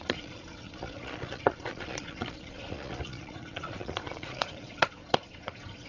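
The plastic cap of a Tetra freeze-dried bloodworm container clicks and creaks as it is twisted, pressed and pried at by hand, giving a scatter of irregular sharp clicks. The cap is awkward to open.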